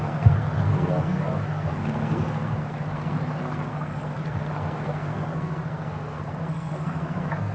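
Steady, even rush of a river's current flowing past, with a low hum under it throughout.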